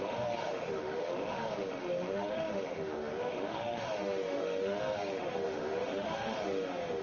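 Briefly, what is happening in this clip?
Sawmill's drive engine running steadily.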